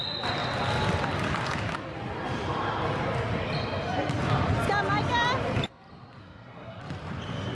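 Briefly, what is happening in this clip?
A basketball bouncing on a hardwood gym floor during youth game play, with children's and spectators' voices echoing in the hall.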